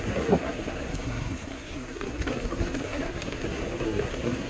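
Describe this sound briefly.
Giant Trance E+ Pro 2 electric mountain bike riding over a dirt forest trail: a steady rumble of tyres and frame on the ground.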